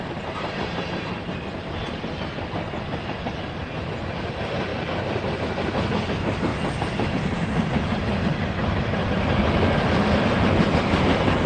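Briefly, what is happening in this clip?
Railroad cars of a passing train rolling by, wheels clicking over the rail joints in a steady rhythm, the sound swelling and easing as the cars go past.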